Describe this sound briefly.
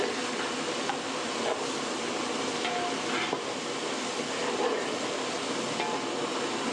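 Large aluminium pots of biryani stock boiling hard over the fire, a steady rushing and bubbling, with a metal ladle stirring and knocking against the pot now and then.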